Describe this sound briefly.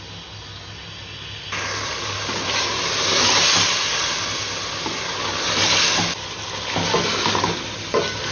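Chicken masala sizzling as it is fried down with a splash of water in an aluminium pot, while a wooden spoon stirs and scrapes it, with scattered knocks of the spoon against the pot.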